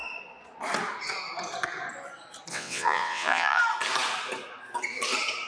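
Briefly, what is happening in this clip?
Badminton rally.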